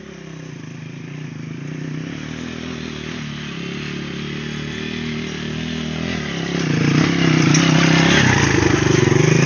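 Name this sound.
motorcycle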